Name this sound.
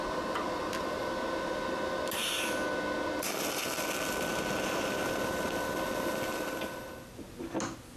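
belt grinder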